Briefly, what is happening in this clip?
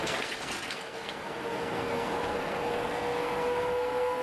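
Leyland Lynx single-deck bus under way, heard from the driver's cab.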